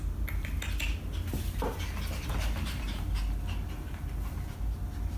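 Australian Shepherd puppies moving about on a hard floor and rug: faint scattered clicks and scuffs of small paws and claws.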